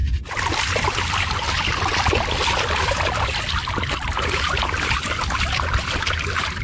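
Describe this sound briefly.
Water trickling and splashing with rubbing, as wet hands are washed and rubbed together in water.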